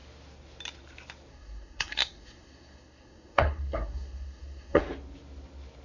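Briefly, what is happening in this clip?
Metal spoon clinking and knocking against a small bowl and a glass mixing bowl while scraping crushed garlic onto raw potato wedges.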